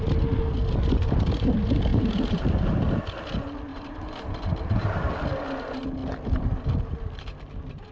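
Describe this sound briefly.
Electric bike ridden along a concrete path: wind buffeting the chest-mounted microphone, with tyre noise and a steady whine.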